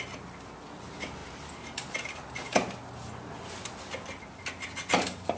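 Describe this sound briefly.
Hand tools and a steel three-arm puller clinking and knocking against a motorcycle engine's side as they are worked, about a dozen sharp metallic clinks at irregular intervals.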